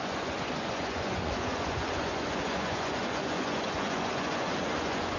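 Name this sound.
stream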